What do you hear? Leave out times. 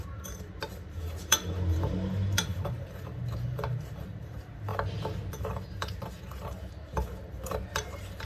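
A metal spoon stirring thick powdered-sugar glaze in a ceramic bowl, scraping and clinking against the bowl in irregular ticks.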